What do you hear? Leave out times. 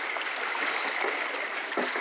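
Small waves washing and splashing against shoreline rocks, a steady rushing hiss, with a few light clicks and knocks scattered through it.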